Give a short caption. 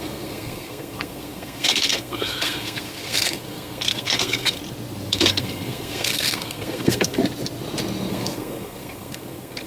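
A road vehicle running at low speed, heard from inside the cabin: a steady low engine and road hum.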